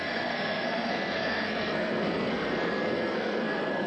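Boeing 747-100's four Pratt & Whitney JT9D turbofan engines running at high thrust during a high-speed taxi run, a steady jet roar. A faint high whine sits over it in the first half.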